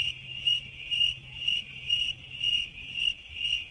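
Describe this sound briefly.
Insects calling.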